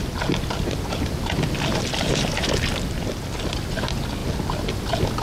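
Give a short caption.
Bear chewing bait at a feeder box: a faint, irregular run of crunches and clicks from its jaws.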